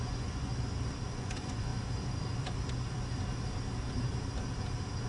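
Steady low hum and rumble of industrial machinery, with a few light clicks and ticks as wires are pushed into a slotted plastic wire duct.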